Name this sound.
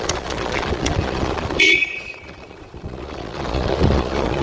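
horn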